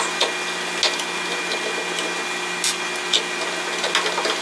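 Scattered light clicks and ticks of a Phillips screwdriver working the screws out of the metal bracket that holds an old oil-filled capacitor to a wooden crossover board. The loudest click comes about half a second in.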